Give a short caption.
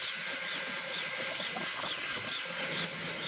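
Kaman K-MAX K-1200 helicopter running on the ground during start-up, its turboshaft engine giving a steady high whine over the swish of its turning intermeshing rotors.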